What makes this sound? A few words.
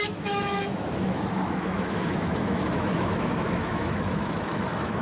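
truck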